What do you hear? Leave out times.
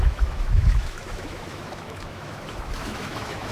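Wind gusting on the microphone in uneven low buffets over a steady wash of water from the passing carferry SS Badger.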